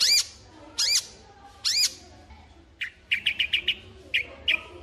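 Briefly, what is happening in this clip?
Long-tailed shrike singing.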